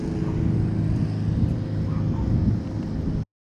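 Outdoor street noise led by a motor vehicle's engine running, a steady low rumble with faint steady tones, which cuts off suddenly about three and a half seconds in.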